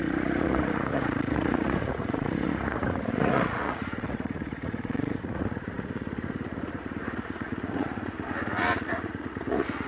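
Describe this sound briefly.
Dirt bike engine running under constantly changing throttle on a rough woodland trail, with clatter and knocks as the bike bounces over the ground.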